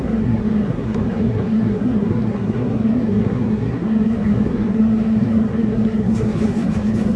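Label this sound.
raw chicken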